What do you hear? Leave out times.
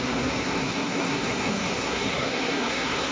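Roborock S6 robot vacuum cleaner running at its Max suction setting: a steady whirring hum with a constant tone over the rush of air.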